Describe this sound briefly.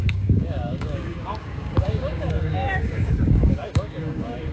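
Voices of volleyball players and onlookers talking and calling out, with a few sharp smacks of the ball being hit.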